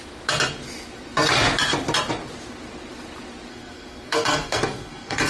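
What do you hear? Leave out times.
Metal spoon scraping and clinking against a stainless steel pot and a small metal bowl as cooked buckwheat kasha is spooned from one into the other.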